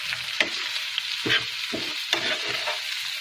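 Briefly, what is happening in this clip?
A metal spoon stirring a chicken and onion fry in a nonstick frying pan, the food sizzling steadily in the hot oil. About five louder scrapes and knocks of the spoon against the pan come at irregular intervals as the spices are mixed through.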